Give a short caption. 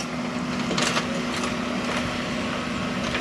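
Yanmar mini excavator's engine running steadily while it works through tornado debris, with many sharp knocks and clanks of metal and wood.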